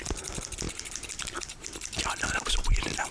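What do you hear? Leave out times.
Close-miked ASMR haircut sounds: a plastic comb and scissors worked right at the microphone, giving dense clicks and scrapes, over soft whispering and mouth sounds.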